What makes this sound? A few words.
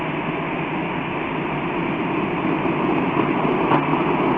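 volcano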